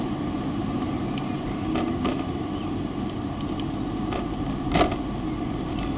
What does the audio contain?
extractor fan
A recording of my bathroom ventilation fan shutters clicking in the breeze. The fan is not on so you can hear birds in the distance, and the wind in the tube-shaped fan chamber. When the wind blows it catches the plastic shutters and they rattle and click. Recorded very close to the fan with two dynamic microphones, there is virtually no bathroom ambience detectable.
I'd be intrerested to know what this could be used for!
birds, shutter, ventilator, wind